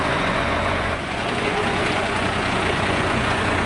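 Diesel engine of a Mercedes-Benz Actros fire-brigade hook-lift truck running as the truck drives slowly past, a steady low rumble whose note shifts about a second in.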